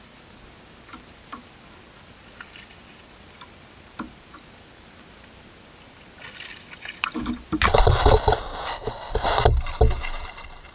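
Water splashing hard at the surface right beside the boat as a fish hits the topwater lure and thrashes, several splashes over about three seconds. Before it there are only faint scattered ticks.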